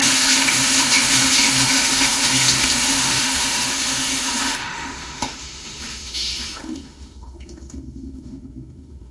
Sound effects > Objects / House appliances
WATRPlmb-Samsung Galaxy Smartphone, CU Toilet, Flush, Short Air Tank Fill Nicholas Judy TDC
A toilet flushing. Recorded at Johnston Willis Hospital.
air-tank, fill, flush, Phone-recording, short, toilet